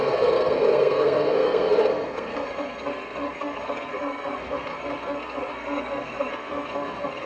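Small manual lathe running under power while single-point cutting a thread, taking a light finishing pass of about a thousandth of an inch. It is louder for about the first two seconds, then runs on with a steady rhythmic mechanical clatter.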